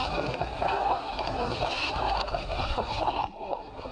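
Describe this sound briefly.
Paddle strokes splashing and water gurgling against the hull of an inflatable canoe under way on a small river, a steady watery rush with no voices.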